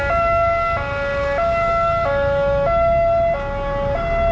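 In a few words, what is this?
crossing siren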